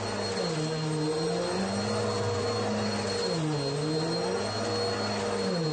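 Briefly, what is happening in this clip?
Upright bagless vacuum cleaner running on carpet.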